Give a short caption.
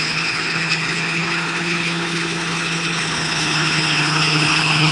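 Turbocharged pulling tractor's engine running at high revs under full load as it drags the weight sledge, a steady drone with a high whine on top, growing gradually louder.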